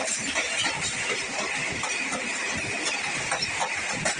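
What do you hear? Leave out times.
Passenger train coach running along the track, heard close over the rear coupling: a steady rumble of wheels on rails with frequent clicks and knocks of wheel and running-gear clatter.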